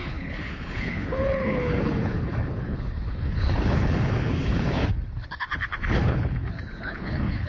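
Rushing wind buffeting the microphone as the slingshot ride's riders swing through the air, with a child laughing at the start, a short falling cry about a second in, and a burst of quick laughter past the middle.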